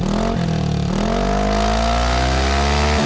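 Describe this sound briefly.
Yamaha NMAX 155 scooter's single-cylinder engine through a Pro Speed Scooter Series aftermarket exhaust with its dB killer baffle fitted, blipped several times with the pitch rising and falling.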